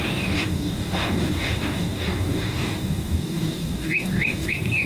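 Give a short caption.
Chirping toy bird, a cat's toy, giving two bouts of rapid repeated chirps.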